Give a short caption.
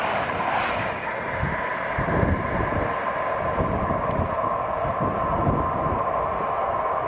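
Czech Railways (ČD) electric multiple unit passing at speed: a steady rush of wheels on rail and air with a steady whine.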